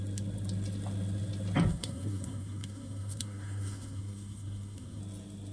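Electric oven running in rotisserie mode: a steady low hum with scattered faint ticks, and one soft knock about one and a half seconds in.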